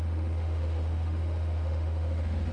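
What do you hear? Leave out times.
Ursus 1214 tractor's six-cylinder diesel engine running steadily, heard from inside the cab, with a thin whine over the low engine note.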